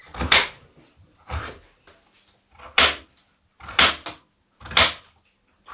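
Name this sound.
knife chopping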